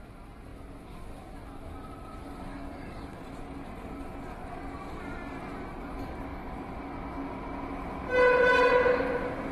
Minquan West Road Station, Taipei City - in the MRT stations